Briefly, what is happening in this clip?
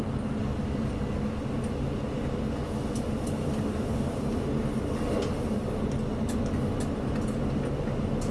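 Diesel engine and running gear of a ČD class 842 diesel railcar heard from the driver's cab, a steady hum while the train runs along.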